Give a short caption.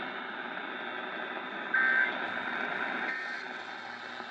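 Sangean tabletop radio tuned to 1560 kHz AM, its speaker giving out steady AM static and hiss with a faint thin whine.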